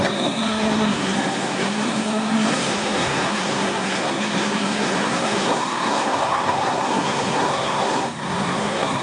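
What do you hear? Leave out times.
Large engine-driven trailer-mounted wood chipper running steadily under load as it shreds logs, with a steady rush of chips over the engine.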